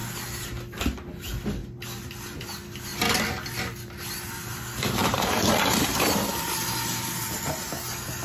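Small electric motor and geartrain of a 1:24 scale FCX24 Bigfoot RC monster truck whining as it drives on a hardwood floor, surging louder with the throttle about two and a half seconds in, around four and a half to five and a half seconds in and near the end.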